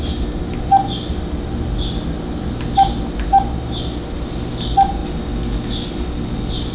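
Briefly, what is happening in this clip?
Mobile phone keypad tones as keys are pressed: six short beeps of one pitch at uneven intervals, over a low steady background hum.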